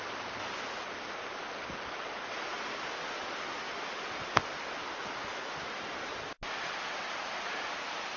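Steady rush of a fast mountain river, with a single sharp knock a little past halfway as the thrown stone lands. The sound drops out for an instant near the end.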